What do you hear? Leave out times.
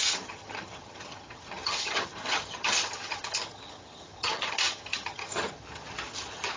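Plastic panels and parts of a Canon iR3300 photocopier being handled and unlatched for removal: irregular clicks, knocks and short scrapes of plastic on plastic.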